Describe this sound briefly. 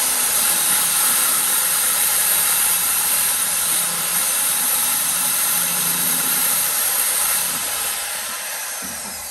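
Bosch CSB 650 electric drill running steadily as a metal drill bit bores into a steel screw to drill it out.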